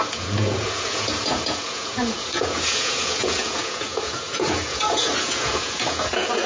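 A metal spoon scrapes wet ground-coconut masala paste out of a steel pot into a pot of sizzling onion and tomato masala in oil, then stirs it. The spoon clicks and scrapes against the steel over a steady sizzle.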